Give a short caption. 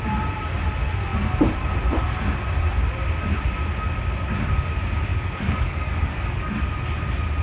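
Osaka Monorail 3000-series train running along its track beam, heard from inside the car.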